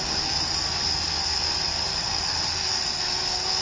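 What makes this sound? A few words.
chainsaw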